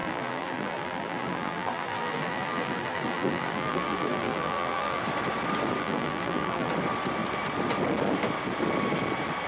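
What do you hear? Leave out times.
Heavy piling machinery running steadily, a crawler crane and a hydraulic drilling rig, with metallic clanks and knocks throughout.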